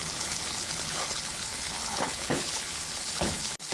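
Water spinach paste sizzling steadily as it fries in mustard oil in a non-stick kadai. A few light clicks come in the second half, and the sound drops out briefly just before the end.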